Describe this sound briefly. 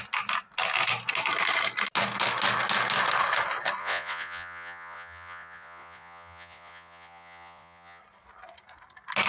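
Balls rolling and clattering down a plastic spiral marble-run track, dropping through the funnel holes onto the tray below. The sound comes in several runs of rapid clicking and rattling, one of which slowly fades away.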